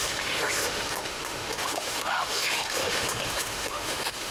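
Close-up mouth sounds of eating small juicy yellow fruits: wet clicks and lip smacks several times a second, with a short sucking noise about halfway through.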